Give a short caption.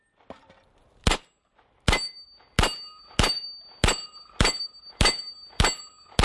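About sixteen shots from a Canik TP9SFL long-slide 9mm pistol.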